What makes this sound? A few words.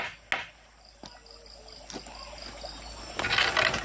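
chopping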